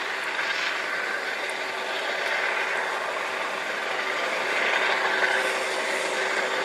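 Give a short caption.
Coast Guard HH-65 Dolphin helicopter hovering low over the water: a steady rotor and turbine noise with a held tone, swelling and easing slowly.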